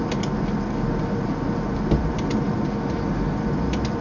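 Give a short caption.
A few faint, sharp computer mouse clicks over a steady background hum.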